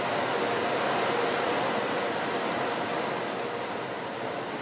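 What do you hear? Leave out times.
Trenitalia Intercity train, its coaches and an E.402 electric locomotive, running past on the rails.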